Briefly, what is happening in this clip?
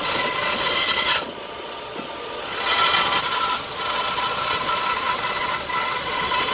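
Band saw running and cutting a curve through a thick wooden board: a steady whine over the rasp of the blade in the wood, easing off briefly a few times as the feed pauses.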